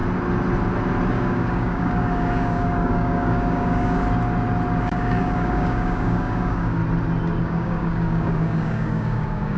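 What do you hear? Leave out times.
JCB Fastrac 4220 tractor's diesel engine running steadily while the tractor pushes a front snow plow.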